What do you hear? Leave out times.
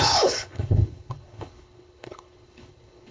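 Rivet King RK-50SP pneumatic rivnut tool.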